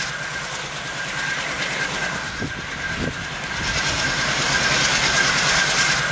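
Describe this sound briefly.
ALCO WDG 3A diesel locomotive approaching with its train.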